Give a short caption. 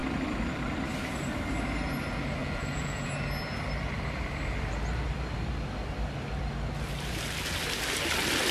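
City street sound at a tram stop: a tram and road traffic give a steady low rumble.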